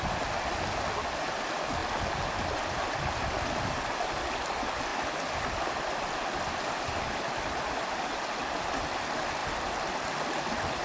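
Shallow creek running fast over rocks: a steady rush of flowing water, with an uneven low rumble underneath.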